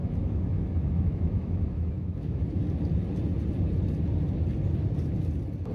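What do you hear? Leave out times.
Airliner jet engines and airflow heard inside the cabin during takeoff and climb-out: a steady low rumble.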